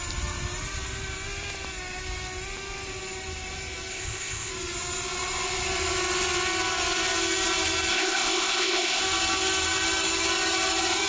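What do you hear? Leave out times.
7-inch FPV quadcopter's motors and propellers whining steadily in flight.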